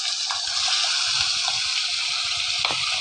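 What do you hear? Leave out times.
Marinated beef chops and sliced onions sizzling steadily in hot oil in a pot.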